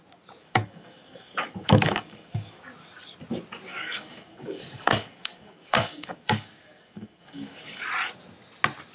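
Hands handling and tapping the laptop lid close to its built-in microphone: irregular sharp taps and knocks, the loudest about four and a half and five and a half seconds in, with soft rustling between them.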